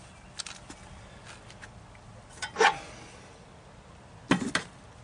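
Handling noise: a few light clicks and knocks, with louder ones about two and a half seconds in and near the end, over low steady background noise.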